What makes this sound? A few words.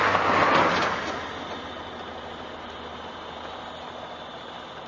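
car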